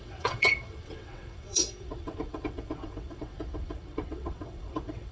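Stove timer being set: a few faint clicks, one sharper click just under two seconds in, then a run of quick, even ticks, about six a second.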